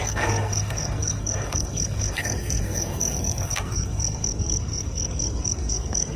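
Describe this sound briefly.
Insects chirping outdoors.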